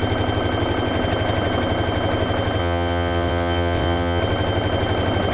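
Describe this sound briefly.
Brother Innovis VQ2 computerised sewing machine stitching an automatic buttonhole through denim, its needle running at a steady fast rate.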